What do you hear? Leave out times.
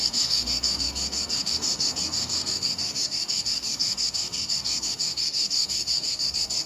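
Insects trilling: a steady, high-pitched, fast-pulsing chorus like crickets or cicadas.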